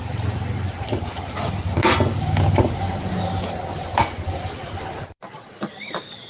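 A steel spoon mashing roasted eggplant in a brass plate, with two sharp clinks of spoon on metal, the first about two seconds in and the second two seconds later. Near the end, after a cut, fainter short sounds of the mash being mixed by hand.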